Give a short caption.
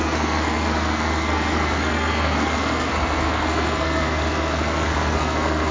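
Large diesel generator set running steadily at constant speed, an unchanging heavy engine drone.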